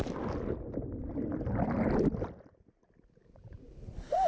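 A body splashing feet-first into a river pool from a cliff jump, heard through a diving helmet camera: a sharp splash, then muffled underwater rushing and bubbling for about two seconds. This fades almost to quiet before the camera breaks the surface and open-air water noise returns.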